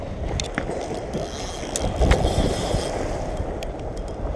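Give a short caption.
Steady rubbing and scraping of a jacket sleeve brushing over a chest-mounted camera as a spinning reel is cranked to reel in a hooked catfish, with scattered light clicks. Waves wash against the concrete shore underneath.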